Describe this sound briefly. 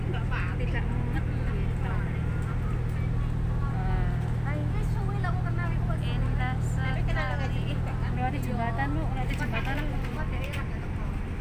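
Bus engine and road noise heard inside the passenger cabin as a steady low drone.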